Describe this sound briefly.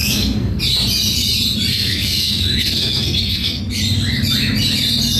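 A colony of cockatiels chattering, with many overlapping chirps and squawks, over a steady low hum.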